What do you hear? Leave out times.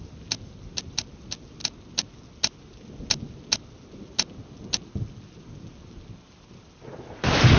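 Rain and low rolling thunder, with laptop keys clicking at an uneven pace over them.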